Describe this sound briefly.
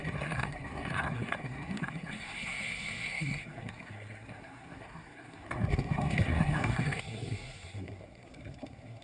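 Scuba diver's breathing heard underwater.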